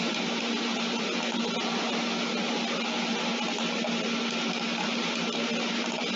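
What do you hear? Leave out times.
Steady hiss and low hum of a computer recording setup, dotted with scattered short clicks typical of a mouse and keyboard being worked.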